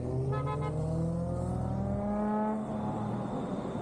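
A car engine accelerating hard, its exhaust note rising steadily in pitch for nearly three seconds, then breaking into a rougher, noisier exhaust rumble as the revs drop.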